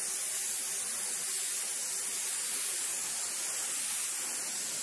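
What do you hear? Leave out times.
Compressed-air paint spray gun (Iwata) spraying primer.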